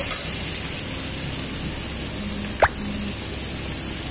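Chopped onion and garlic sizzling in hot oil in a steel kadhai, a steady high hiss. There is a short rising squeak about three seconds in.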